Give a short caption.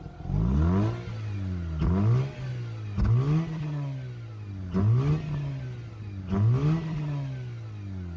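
2006 Mazda RX-8's twin-rotor rotary engine, heard close at the exhaust tip, revved from idle in five quick blips of the throttle.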